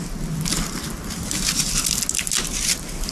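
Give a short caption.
Dry tinder being torn and crumpled by hand: short crisp rips and rustles.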